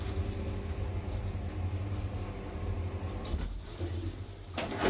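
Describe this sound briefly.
1987 Valmet-OTIS hydraulic elevator in travel: a steady low hum throughout.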